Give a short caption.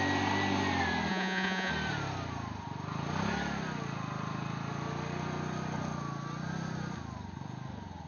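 TVS three-wheeler auto-rickshaw engine revving, its pitch rising and falling several times as it pulls away.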